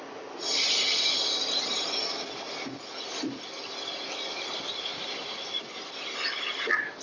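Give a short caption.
Ship's deck machinery running as a CTD rosette water sampler is brought in through an open side hatch.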